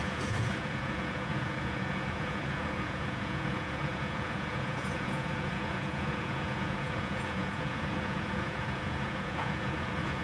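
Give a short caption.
Interior of a JR Central 313-series electric train standing at a station, its air conditioning running loudly and steadily.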